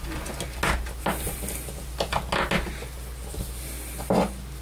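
A few short, sharp clicks and light knocks of small hand tools being picked up and handled on a jeweller's workbench, the loudest about a second in.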